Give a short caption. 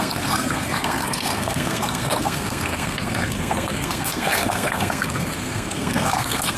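A dense crowd of large river fish thrashing and splashing at the surface around a hand in the water.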